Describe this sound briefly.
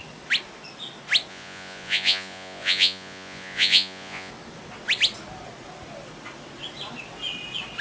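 Songbirds calling.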